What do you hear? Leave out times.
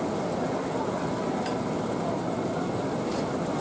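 Steady, loud background din, with a few faint clicks as scissors snip into spiny sea urchin shells.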